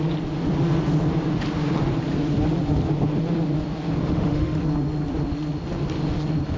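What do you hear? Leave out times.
A dense swarm of wild honeybees buzzing in a steady, unbroken drone, as colonies are disturbed during the honey harvest.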